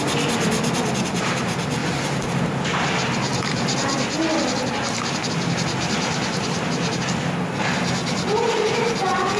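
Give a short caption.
Felt-tip marker scratching and rubbing on paper in repeated colouring strokes, faint.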